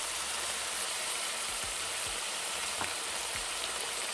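Vegetables and mushrooms sizzling steadily in a frying pan as freshly added red wine and soy sauce bubble and reduce, with a few soft pops.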